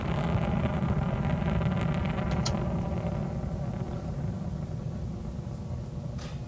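Delta II rocket's engines, with its four solid rocket motors, heard in flight as a low rumble with crackle. The rumble swells about half a second in, then slowly fades as the rocket climbs away, with a few sharp clicks near the end.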